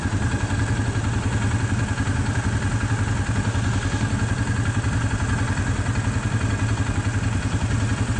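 ATV engine idling steadily with a fast, even putter.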